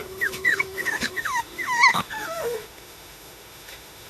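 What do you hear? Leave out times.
Four-week-old Shiba Inu puppies whimpering and yelping in a quick run of short, high cries that bend up and down in pitch.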